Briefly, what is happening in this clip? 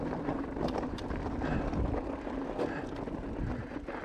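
Mountain bike riding down a rocky dirt trail: tyres rolling and crunching over loose stones, with frequent sharp knocks and rattles from the bike over the bumps and a steady low hum underneath.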